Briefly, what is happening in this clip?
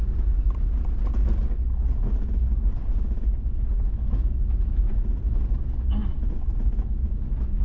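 Toyota Land Cruiser 70's 1HZ inline-six diesel running steadily as it drives along a dirt forest road, with scattered short clicks and knocks from the tyres and gravel.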